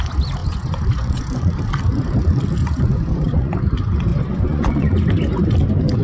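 A BMX bike rolling toward the listener on asphalt in the second half, over a steady low rumble, with scattered light clicks.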